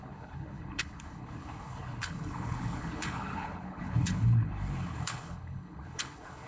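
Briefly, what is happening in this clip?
Utility knife blade cutting and snapping through a plastic syringe barrel against a wooden block.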